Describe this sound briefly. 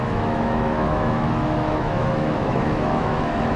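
A steady mechanical drone made of several even tones.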